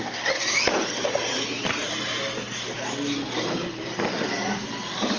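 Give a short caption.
Radio-controlled monster trucks racing on a concrete floor: motors whining and tires squealing and scrubbing, over indistinct chatter of onlookers in a large echoing room.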